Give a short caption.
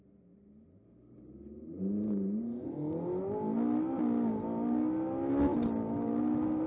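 Ferrari 458 Italia's 4.5-litre V8 accelerating hard through several quick upshifts, its pitch climbing and dropping back at each gear change.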